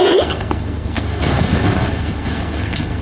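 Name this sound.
man's breath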